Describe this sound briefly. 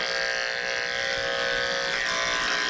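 Electric dog grooming clippers running steadily with an even buzzing hum, shaving through a puppy's matted coat.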